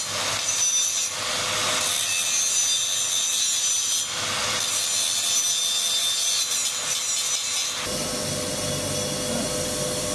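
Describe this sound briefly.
Angle grinder with a thin disc grinding into the wall of a steel pipe to cut a hole: a loud, steady, high rasping grind.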